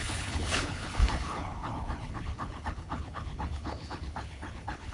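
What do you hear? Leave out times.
A dog panting softly in a quick, even rhythm.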